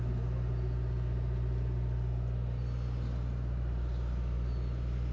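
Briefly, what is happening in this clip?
Steady low drone of the sportfishing boat's engine running, even and unchanging throughout.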